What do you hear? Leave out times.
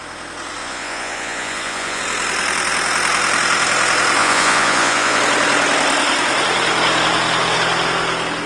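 Sterling truck's diesel engine idling steadily.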